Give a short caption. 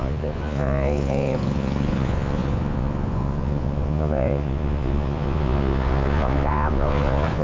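Steady low rumble of street traffic and motorbike engines.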